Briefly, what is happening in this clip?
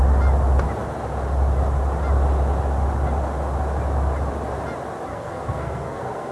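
A flock of Canada geese honking and calling, many voices overlapping.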